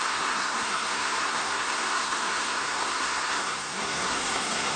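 Steady loud hiss of steam escaping from a standing LMS Stanier Class 5 'Black Five' steam locomotive, 44767.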